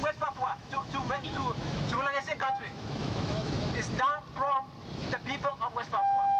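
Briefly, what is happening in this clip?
A man speaking loudly through a handheld megaphone, his voice harsh and distorted, in long phrases broken by short pauses, with street traffic in the background.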